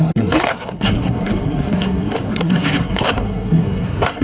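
Groceries being put into a plastic shopping basket: packages and cartons knocking and rustling against the plastic, with three sharp knocks, over a steady low hum.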